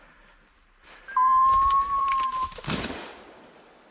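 A single shotgun shot at a woodcock about three seconds in, sharp and loud, with an echo trailing off after it. Just before it comes one long steady beep lasting over a second.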